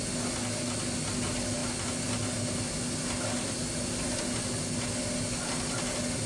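CNC tool room mill running an engraving program: the spindle turns at about 3,000 rpm with a steady hum while a pointed engraving tool feeds shallow letters into an aluminium plate.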